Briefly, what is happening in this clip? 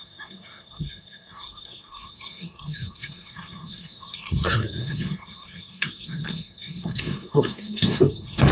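A cat moving and pouncing on a wooden floor: scattered light taps and clicks of paws and claws.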